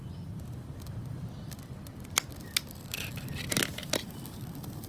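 A few sharp clicks and light taps about two and a half to four seconds in, over a low steady background rumble.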